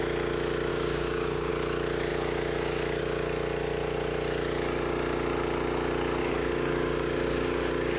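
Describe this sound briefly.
Briggs & Stratton gas pressure washer running steadily, its engine under load while the wand sprays water through a white tip, with the hiss of the spray.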